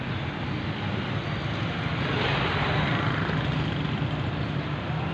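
Street traffic noise: a steady engine rumble with one vehicle passing closer and louder about two to three seconds in.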